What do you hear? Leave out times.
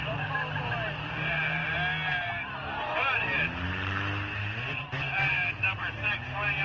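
Several demolition derby cars' engines revving, their pitch rising and falling again and again with overlapping throttle blips.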